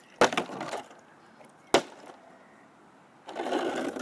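A plastic bottle being flipped and knocking down: a hard knock with a short rattle about half a second in, and a second sharp knock a second and a half later. Close rustling from a hand near the microphone near the end.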